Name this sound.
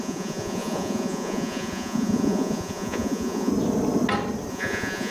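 pry bar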